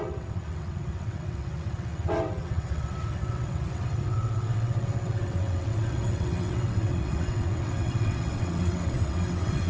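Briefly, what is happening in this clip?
Norfolk Southern diesel locomotives leading an empty coal train approach, a steady low engine rumble that grows louder.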